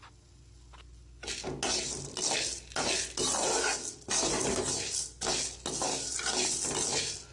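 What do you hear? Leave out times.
A flat slotted steel spatula scraping and stirring toor dal (split pigeon peas) around a stainless steel kadai as the dal roasts, the lentils rattling against the metal.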